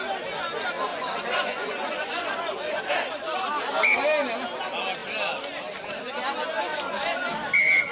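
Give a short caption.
Many voices shouting and calling over one another around a rugby pitch.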